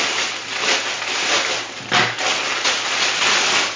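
Clear plastic packaging crinkling and rustling as it is handled, a continuous crackly noise with a louder crinkle a little past halfway.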